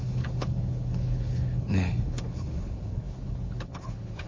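Low, steady engine hum heard from inside a vehicle cab while driving, fading after about two and a half seconds, with a few light clicks.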